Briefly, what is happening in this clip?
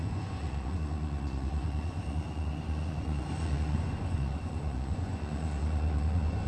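Diesel switcher locomotive's engine running as it tows the dead steam locomotive along the yard track, with no exhaust beat from the steam engine.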